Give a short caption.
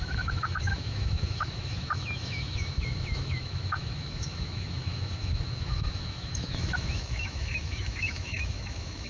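Rio Grande wild turkeys gobbling faintly.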